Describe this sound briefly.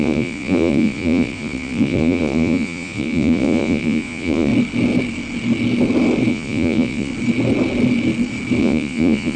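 Electric car polishing machine running under load, driving a polishing pad with one-step polishing paste across sanded paint on the first pass to cut out P2500 sanding scratches. A steady high whine over a low, uneven rumble that swells and dips as the pad is worked over the surface.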